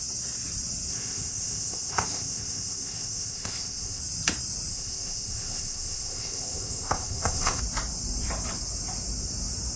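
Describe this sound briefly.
A steady, high-pitched chorus of insects.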